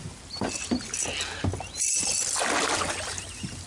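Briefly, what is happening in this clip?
A hooked redfish thrashing at the water's surface beside the boat.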